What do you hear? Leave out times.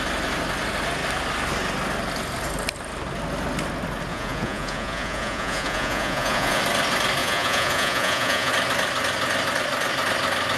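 Yanmar inboard marine diesel engine idling steadily, heard loud and close.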